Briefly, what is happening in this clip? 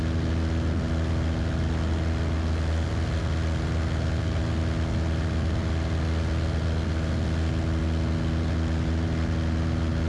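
Cessna 172's piston engine and propeller running steadily in cruise flight: a loud, constant drone with a deep rumble and steady tones that hold one pitch throughout.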